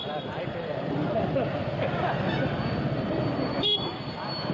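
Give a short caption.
Street traffic heard from a slow-moving motorcycle in city traffic: steady engine and road noise.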